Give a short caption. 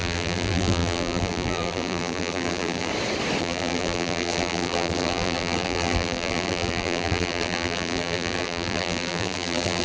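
Ocean surf breaking and washing up the beach, with wind buffeting the microphone.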